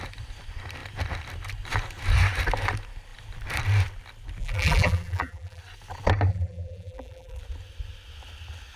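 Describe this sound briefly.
Plastic sheeting rustling and crinkling right against a handlebar-mounted action camera, with irregular knocks and bumps of handling and a low rumble.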